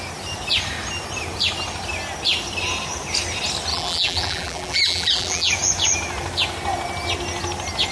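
Birds calling in open farmland: short, sharp chirps repeated about once a second, with a quick flurry about four and a half seconds in. Beneath them runs a faint low hum of distant road traffic.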